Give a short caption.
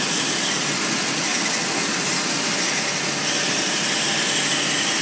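Steady, even hiss of room tone and recording noise, with no distinct clicks, tones or other events.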